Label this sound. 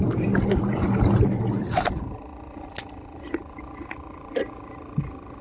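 boat motor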